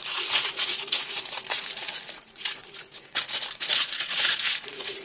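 Aluminium foil crinkling irregularly as it is rolled tightly around a stuffed chicken fillet and twisted closed by hand. The crinkles grow sparser near the end.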